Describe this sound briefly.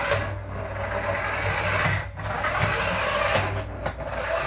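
Small electric drive motor and gears of an RC car whirring as it drives over a hardwood floor. The whirr cuts out briefly again and again as the car stops and goes.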